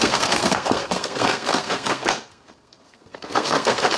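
Dry ice chunks rattling inside a large plastic water jug shaken hard by hand: a fast clatter of knocks that stops for about a second midway, then starts again.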